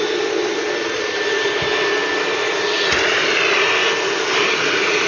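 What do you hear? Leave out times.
Canister vacuum cleaner running steadily with a hum and a high whine as its hose wand is worked over carpet.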